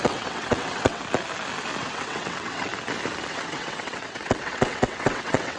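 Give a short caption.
Fireworks going off overhead: a dense, continuous crackling with many sharp pops, bunched into several loud clusters.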